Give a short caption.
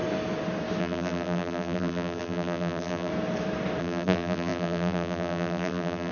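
Steady hum of commercial kitchen equipment with one constant tone.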